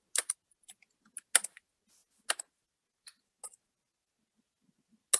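Irregular clicking at a computer, some ten sharp clicks and taps spaced unevenly, with a louder pair near the end.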